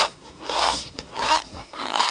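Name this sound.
cornstarch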